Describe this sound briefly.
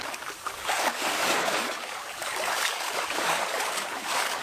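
Water rushing and splashing along a sailing sloop's hull as it moves under sail, mixed with wind noise.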